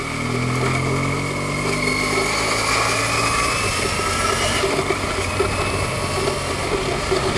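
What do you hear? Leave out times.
Vehicle engine running under way, with road and wind noise.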